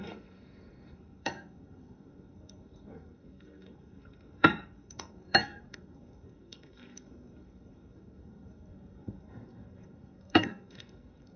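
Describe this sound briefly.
Metal serving spoon clinking against a glass bowl and a plate as soup beans are ladled out: about five sharp, short clinks spread out with quiet stretches between.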